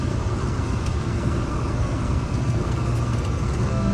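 A tour bus drives at road speed, heard from inside the cabin as a steady, loud low drone of engine and tyre noise.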